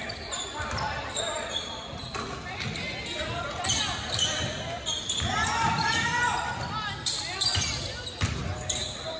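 A basketball being dribbled on a hardwood gym floor during a game, with players' and spectators' voices calling out, echoing in the hall.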